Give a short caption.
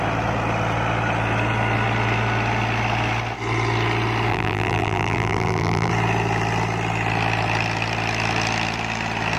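Farm tractor's diesel engine running steadily under load while it drives a rear-mounted rotavator through the soil.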